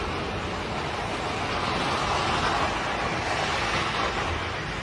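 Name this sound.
explosion rumble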